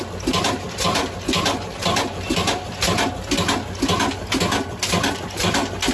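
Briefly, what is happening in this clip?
Old 35 HP Hornsby horizontal stationary diesel engine running at a steady speed, its firing strokes making an even, repeating beat.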